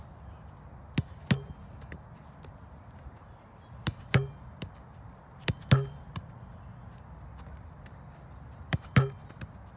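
Soccer ball being kicked and striking a handmade wooden rebounder board, giving sharp knocks, many in quick pairs, every second or two.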